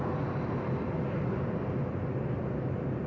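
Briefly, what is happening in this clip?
Steady road and engine noise inside the cabin of a moving car: an even low rumble that holds level throughout.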